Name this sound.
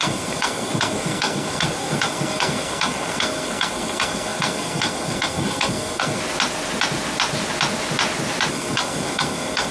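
ticking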